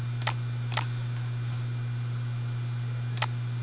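Three sharp computer mouse clicks, two about half a second apart near the start and one near the end, over a steady low hum.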